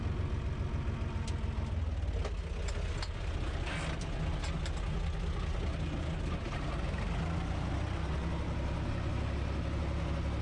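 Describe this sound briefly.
UTB Universal 445 DT tractor's four-cylinder diesel engine running steadily, heard from inside the cab.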